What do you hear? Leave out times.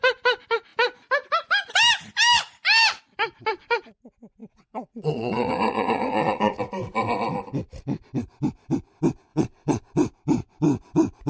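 Chimpanzee calls.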